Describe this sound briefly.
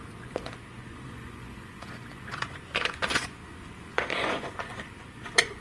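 Hard plastic toy cars clicking and knocking against a plastic toy car-carrier truck as they are handled.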